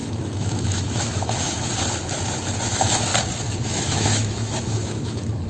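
Plastic bubble-wrap packaging crinkling and rustling in irregular crackles as it is handled.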